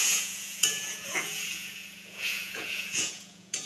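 A flat metal spatula stirring and scraping a wet curry of potatoes and beans around a metal wok, with a sizzle from the pan and several sharp clacks of the spatula against the wok. The sound cuts off abruptly near the end.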